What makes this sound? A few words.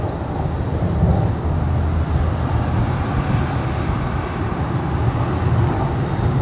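engine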